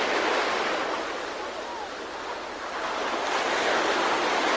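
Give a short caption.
Ocean surf breaking and washing close by.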